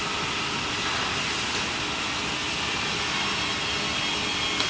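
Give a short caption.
Steady machinery noise of a woodworking panel factory, with a faint high whine and a few sharp knocks.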